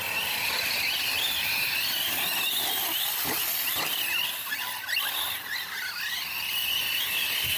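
Large-scale electric RC off-road cars (YIKONG TB7 type) driving hard on dirt: a high motor whine that rises and falls with the throttle, over the hiss of tyres on the track.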